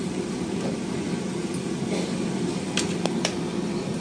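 Steady hiss of a pressurised kerosene stove burning under the pan, with a few light clinks of a steel ladle against a steel strainer about three seconds in.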